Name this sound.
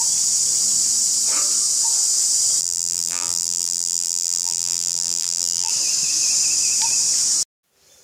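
insects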